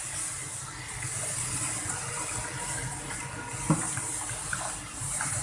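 Kitchen tap running, water spraying through a metal mesh range-hood grease filter and splashing into a stainless steel sink as the filter is rinsed off; a light knock about three and a half seconds in.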